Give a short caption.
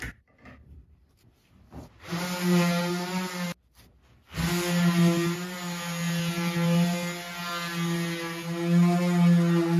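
A few faint knocks and clicks of handling.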